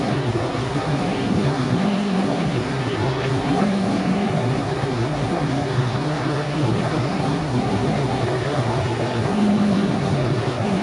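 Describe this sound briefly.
Hum of a stationary MTR M-train's onboard equipment while it waits at the platform.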